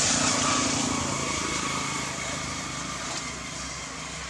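A small engine running, loudest about half a second in and then slowly fading.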